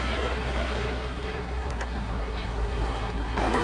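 Steady restaurant background noise: a constant low rumble under an even hiss, growing louder shortly before the end.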